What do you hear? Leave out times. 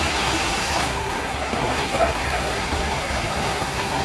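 Steady rushing of flowing river water, with an uneven low rumble underneath.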